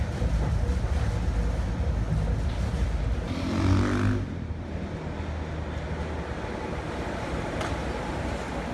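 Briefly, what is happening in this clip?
Straddle-beam monorail train running along its elevated concrete guideway: a low rumble, with a motor whine that rises slowly in pitch as it gathers speed.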